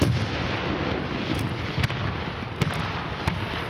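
Professional fireworks display: about five sharp bangs of bursting shells ring out through a continuous dense noise from the display's effects.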